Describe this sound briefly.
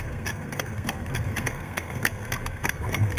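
Wind buffeting the onboard camera's microphone and water rushing past the hull of a fast-sailing 18ft skiff, a loud, uneven rumble with splashes.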